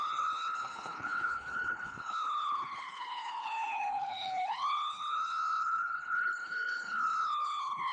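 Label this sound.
siren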